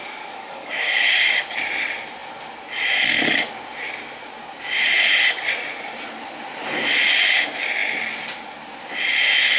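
Brindle boxer puppy snoring softly in its sleep, a wheezy nasal breath about every two seconds; one breath about three seconds in is louder.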